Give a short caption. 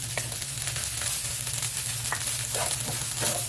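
Fried rice sizzling in a hot stainless-steel wok while a wooden spatula stirs and scrapes it, with scattered clicks and taps.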